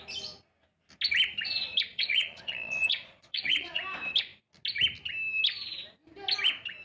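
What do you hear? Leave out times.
Caged ciblek merah (red-headed prenjak) giving its agitated fighting ('tarung') call.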